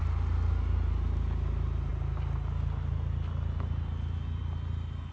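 Turbocharged engine and exhaust of a 2017 Chevrolet Malibu running with a steady deep rumble that cuts off suddenly near the end.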